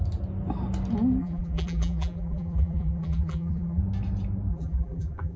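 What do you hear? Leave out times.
Eating sounds close to the microphone: scattered sharp clicks and crackles of food being handled and chewed, over a steady low hum.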